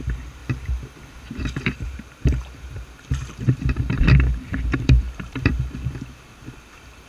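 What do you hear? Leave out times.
A hooked trout splashing and thrashing at the water's surface while being played in on a fly rod: irregular splashes.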